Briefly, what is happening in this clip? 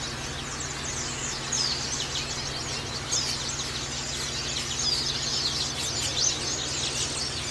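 A flock of white-eyes (Zosterops) chattering continuously in rapid, high, overlapping chirps over a steady background hiss.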